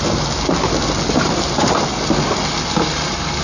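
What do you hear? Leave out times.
Food frying on a steel hot plate: tomato halves, onion rings, bread slices and sausages sizzle with a steady hiss and scattered crackles.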